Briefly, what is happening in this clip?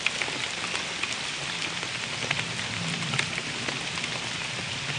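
Rain falling on a pond's surface: a quiet, steady hiss made of many small drops ticking on the water.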